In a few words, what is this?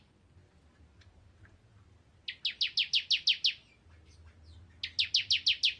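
prinia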